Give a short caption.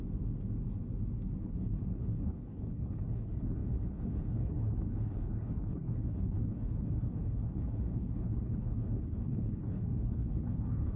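Steady low roar of engines and airflow inside the cabin of a Boeing 737-300 descending to land, heard from a seat over the wing.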